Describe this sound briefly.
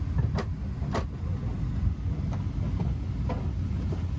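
Steady low rumble inside a Boeing 737-800 airliner cabin, with a few scattered clicks and knocks.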